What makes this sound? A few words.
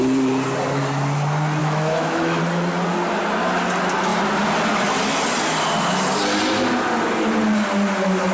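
car engine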